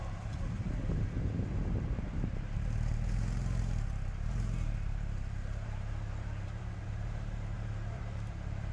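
Porsche 911 (991) Carrera S flat-six running at low revs as the car creeps forward, its exhaust steady and deep; the engine swells louder and rougher for a moment between about a half and two and a half seconds in.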